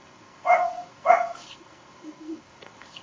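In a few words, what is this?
animal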